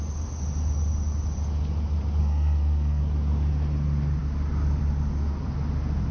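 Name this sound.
cat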